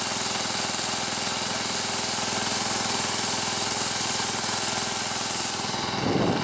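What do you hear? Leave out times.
VST power tiller's single-cylinder diesel engine running steadily under load while its rotary tiller churns through soil.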